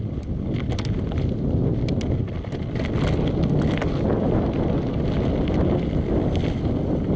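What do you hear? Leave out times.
Mountain bike descending rocky singletrack: wind buffets the action-camera microphone in a steady low rumble, and tyres roll over loose gravel and stones with frequent short rattles and knocks from the bike.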